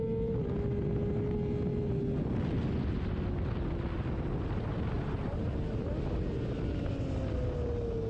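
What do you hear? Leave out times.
Sport motorcycle engine at full throttle on a track lap.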